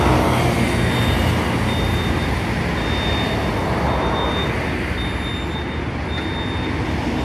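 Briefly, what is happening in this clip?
Road traffic passing: a run of vehicles going by one after another.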